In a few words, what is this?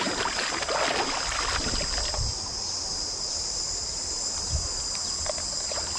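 water splashing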